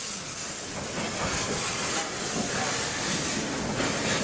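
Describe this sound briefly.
GWR steam locomotive blowing off steam in a loud, steady hiss.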